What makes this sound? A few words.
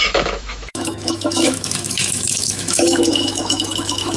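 metal bowl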